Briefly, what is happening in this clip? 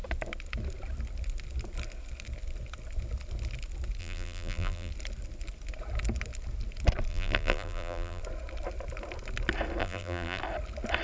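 Muffled underwater sound picked up by a camera held underwater: a steady low rumble of water moving around the camera, with scattered short clicks and crackles over it.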